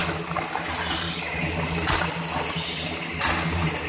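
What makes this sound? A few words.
hoe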